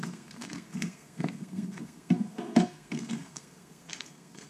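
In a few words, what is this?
hand tools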